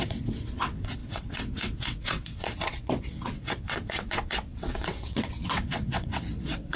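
Foam ink dauber dabbed and rubbed along the edges of a piece of coffee-dyed paper to stain it: a quick, irregular run of soft scuffs, a few each second.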